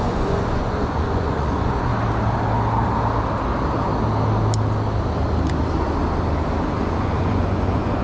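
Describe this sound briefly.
Steady rush of road traffic from the road below, mixed with wind on the microphone of a moving bicycle, with a faint low engine hum in the mix.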